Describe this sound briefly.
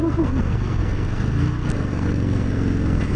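Harley-Davidson Street Bob's Milwaukee-Eight V-twin heard from the rider's seat while cruising, the engine speed easing off and picking up again a few times.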